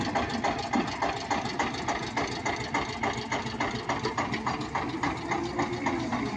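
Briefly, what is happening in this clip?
Eicher 242 tractor's two-cylinder air-cooled diesel running at a low, steady beat as it pulls a loaded trolley past.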